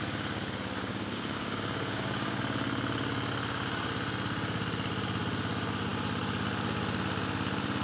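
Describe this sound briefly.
Small engine running steadily at an even speed throughout.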